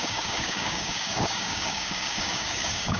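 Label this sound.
torch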